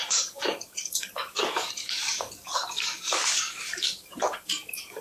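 Chicken cheese naan being torn by hand and chewed: a string of soft, irregular crackles and mouth sounds.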